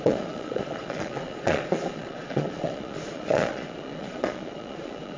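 Hands kneading soft pizza dough on a plastic-covered counter: about five scattered slaps and thuds as the dough is pressed and turned, the loudest a little under two seconds in.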